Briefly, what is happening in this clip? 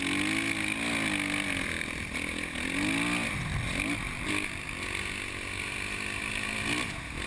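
Dirt bike engine revving up and dropping back again and again as the throttle is worked, with wind noise over the microphone.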